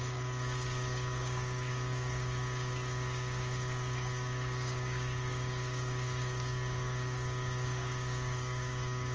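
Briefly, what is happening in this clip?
An electric motor running with a steady hum, a strong low drone and several fixed higher tones held unchanged throughout, over a faint wash of water.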